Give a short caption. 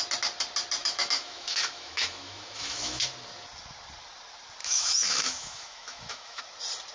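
Scattered clicks and taps of flat-pack furniture fittings and dowels being pushed and worked into particleboard panels during assembly.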